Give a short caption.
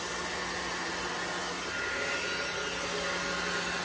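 Handheld hair dryer running steadily, its air stream blowing over wet acrylic paint: a rushing of air over a low motor hum.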